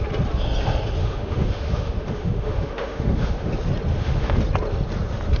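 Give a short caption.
Wind buffeting the microphone of a camera on a bicycle being ridden along a road: a steady low rumble, with a few light clicks over the top.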